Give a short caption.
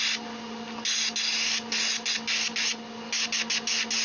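Airbrush spraying paint in many short on-off bursts of hiss, with a steady low hum underneath.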